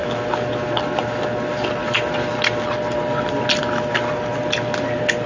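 Chewing a mouthful of firm unripe green mango close to the microphone: irregular crisp crunches and wet mouth clicks, spaced about half a second to a second apart, over a faint steady hum.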